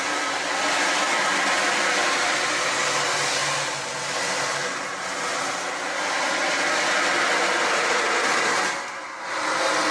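Beads sliding inside hand-tilted percussion, first a clear tube rattle and then an ocean drum, making a surf-like rush that swells and fades. It is loudest just before it breaks off about eight and a half seconds in, then swells again.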